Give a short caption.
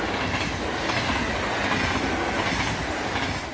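An NS VIRM double-deck electric train passes the level crossing.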